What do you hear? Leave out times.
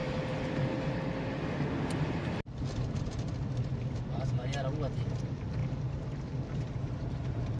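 Engine and road noise inside a moving car's cabin: a steady drone with a low hum.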